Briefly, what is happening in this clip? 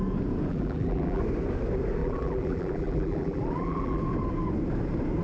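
Heavy wind noise on the on-board microphone over the rumble of an Intamin inverted roller coaster train running at speed along its steel track.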